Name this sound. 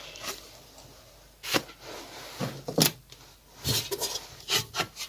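rubbing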